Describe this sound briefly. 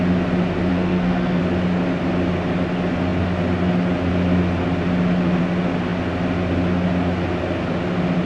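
Fan running steadily: an even rush of air with a steady low hum beneath it.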